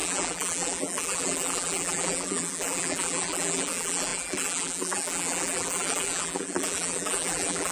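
Fireworks going off at close range in a dense, continuous string of bangs and crackles, with no pause.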